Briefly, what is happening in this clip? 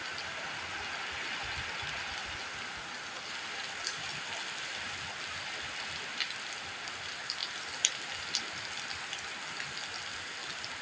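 Steady rain falling on a wet concrete yard.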